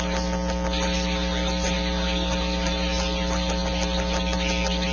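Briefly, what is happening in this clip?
Steady electrical mains hum with a hiss over it, unbroken throughout.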